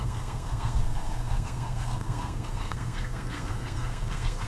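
Stylus scratching over a drawing tablet's surface in short, irregular strokes, with a steady low hum underneath.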